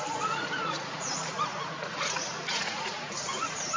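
Macaque calls: a run of short, wavering, high coos, with a few light clicks among them.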